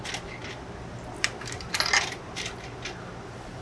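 Coins being fed into a drink vending machine's coin slot: a handful of light metallic clicks and clinks, spaced about a second apart.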